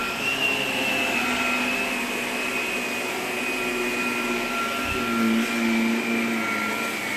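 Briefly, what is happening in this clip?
Upright bagless vacuum cleaner running continuously as it is pushed back and forth over carpet.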